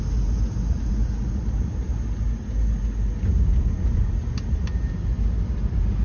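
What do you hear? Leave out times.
A car driving through slow city traffic: a steady low rumble of road and engine noise.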